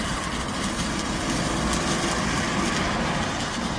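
Hand-held Weco Zauberlichter sparkler (bengal-light stick) burning with a faint steady fizzing and crackling, over a low background rumble.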